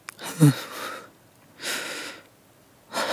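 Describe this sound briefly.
A man's heavy, ragged breathing.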